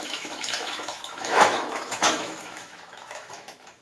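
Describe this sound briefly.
Water draining out of a disconnected panel radiator, running and splashing into a plastic basin on the floor.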